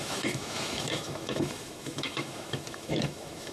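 Irregular sharp clicks and light knocks of the plastic slider and metal frame of a Schneider CDP7000 CD player mechanism being handled and shifted by hand: about half a dozen, with a slightly longer knock about two and a half seconds in.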